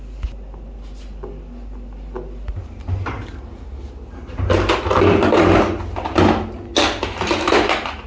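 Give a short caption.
Metal hand tools and sockets clinking and rattling as they are picked up and set down on a hard surface, in irregular bursts with short pauses between.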